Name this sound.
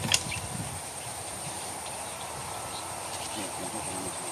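clicks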